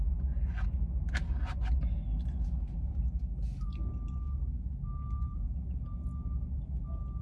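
Truck's reversing alarm beeping: five steady beeps of one pitch about a second apart, starting about halfway through, heard from inside a car over a low engine rumble.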